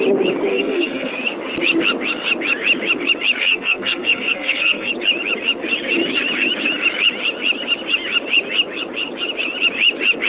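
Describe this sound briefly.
Wild animal calls.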